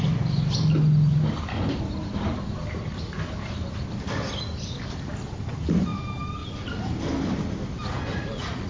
SBG, El Petit Zoo den Pere - Mañana
Ambiente en el Petit Zoo den Pere una mañana de verano.
Spain, 4 August 2011, 09:30